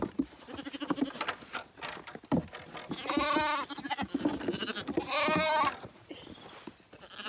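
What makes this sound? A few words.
sheep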